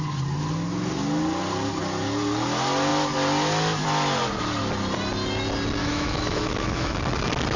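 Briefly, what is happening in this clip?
Car engines at full throttle in a street dig race from a standing start, heard from inside a car.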